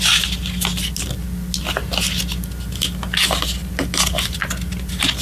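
A sheet of paper rustling and crackling in quiet, scattered crackles as fingers fold it over and press a crease into a paper airplane.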